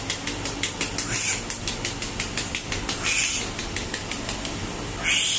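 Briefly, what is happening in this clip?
A steady background hum throughout.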